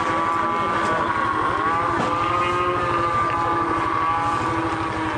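Racing snowmobile engine running at high, steady revs with a continuous whine; the pitch dips slightly about two seconds in, then holds.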